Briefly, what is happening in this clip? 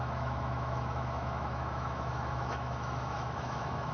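Arbos 3050 compact tractor's diesel engine running steadily under load, driving an Agricom PTO flail mower that is cutting grass, heard as a steady engine hum under the rush of the mower.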